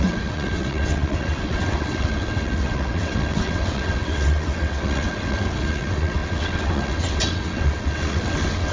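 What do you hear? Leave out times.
Norfolk Southern freight train passing at close range.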